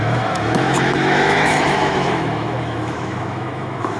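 GAZ-66 truck's engine revving under load, its pitch rising and falling, with two sharp knocks about half a second in.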